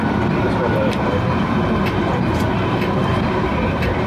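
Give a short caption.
Metra commuter train heard from inside its cab car while rolling along the track: a steady running rumble with a level high whine and scattered sharp clicks from the wheels and rails, with indistinct voices in the background.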